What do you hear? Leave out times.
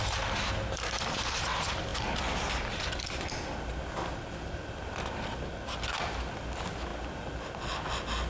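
Craft knife cutting slits in a cardstock papercraft piece, with paper rustling and a few sharp clicks and taps.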